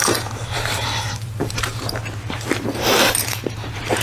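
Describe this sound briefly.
Rustling and scattered light clicks and knocks of a person shifting position on an exercise mat and handling resistance bands with clip attachments.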